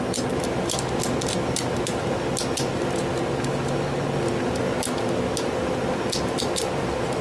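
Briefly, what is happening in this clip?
Maru Nano 15 mm 3x3 puzzle cube being turned quickly during a speedsolve: irregular sharp plastic clicks, some in quick runs, over a faint steady hum.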